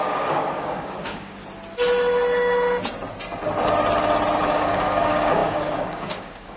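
Automatic stitch tufting sewing machine running as it tacks a round cushion: a steady mechanical whir with a held whine about two seconds in and a few sharp clicks.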